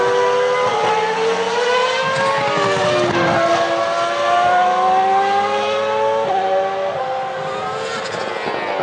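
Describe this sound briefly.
Ferrari Formula One car engines revving very high: the pitch climbs and drops sharply at each upshift as a car pulls away. After a short lull the pitch swings down and back up as cars brake into and accelerate out of corners.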